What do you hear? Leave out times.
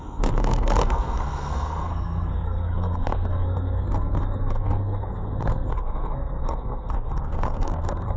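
Car noise recorded from inside a car driving on a wet road in rain: an engine hum that steps up and down in pitch, with tyre and spray noise and scattered clicks.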